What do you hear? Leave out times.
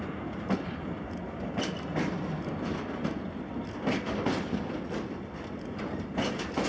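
Freight-style works train led by a Polish EU07 electric locomotive.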